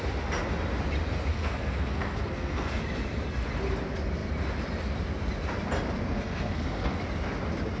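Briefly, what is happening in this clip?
Covered hopper wagons of a long freight train rolling past close by: a steady rumble of wheels on rail with irregular clicks and clacks over the rail joints.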